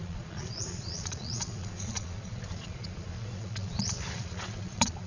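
Several short, high chirps, each sweeping upward, over a steady low rumble, with a few sharp clicks; the loudest click comes near the end.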